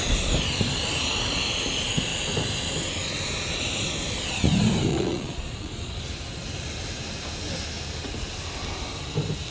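Gas torch flame hissing steadily while it heats copper in a melt dish, dropping in level about five seconds in.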